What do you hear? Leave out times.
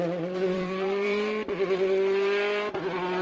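Rally car engine under hard acceleration, its note climbing steadily.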